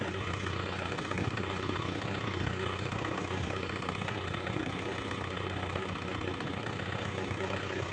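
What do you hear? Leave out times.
A vehicle engine running steadily at a near-constant pitch.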